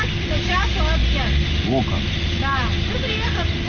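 Men's voices talking over the steady low hum of an idling truck diesel engine.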